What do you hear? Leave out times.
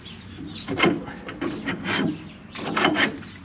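A tight-fitting, greased 24 mm steel pin being pushed and twisted into the bore of a Fendt tractor's hitch jaw: metal rubbing on metal in about four short, irregular bursts.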